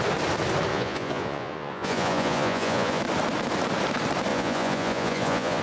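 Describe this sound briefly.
Fireworks display.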